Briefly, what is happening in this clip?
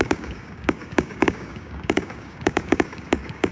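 Fireworks display: aerial shells bursting.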